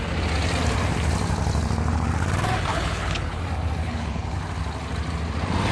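Motorcycle engine running at low speed through tight turns, growing louder to a peak between one and a half and two and a half seconds in, then dropping back and running steadily.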